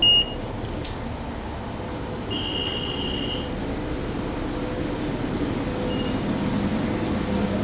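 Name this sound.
bus engine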